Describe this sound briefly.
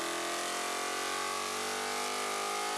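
Ford 351 Windsor-based 427 cubic-inch stroker V8 on a Holley 1150 CFM Dominator carburetor, making a wide-open-throttle dyno pull. Its note climbs slowly and steadily in pitch as the revs rise, pulling cleanly with no hesitation or stumble.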